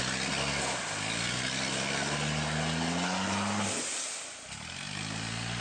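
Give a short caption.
A lifted Land Rover Discovery's engine revving up and down again and again under load as the truck wades through a rocky river, with water splashing and rushing around the wheels. The engine note climbs higher late on.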